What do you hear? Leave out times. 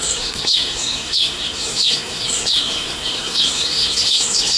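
Songbirds singing.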